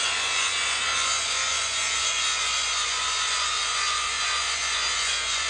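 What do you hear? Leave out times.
Makita angle grinder running under load, its disc grinding into a steel plate clamped in a vise, a steady, continuous metal-grinding noise over the motor's hum.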